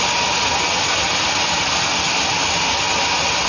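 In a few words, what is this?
sawmill saw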